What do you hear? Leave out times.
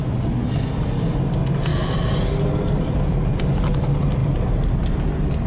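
Steady low road and engine rumble inside a moving Jaguar car's cabin.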